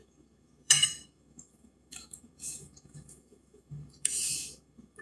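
Metal spoon and fork clinking and scraping on ceramic plates while eating, with one sharp clink about a second in, lighter taps after, and a short hissing scrape about four seconds in.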